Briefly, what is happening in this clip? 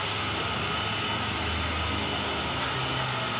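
Handheld electric car polisher running steadily, its motor giving a constant whine as the round pad buffs the paint of a car door.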